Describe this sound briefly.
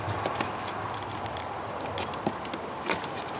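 Hands working at a plastic electrical plug connector among hoses and wiring in a car's engine bay.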